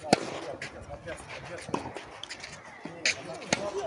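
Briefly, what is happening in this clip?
Tennis ball struck by rackets in a rally.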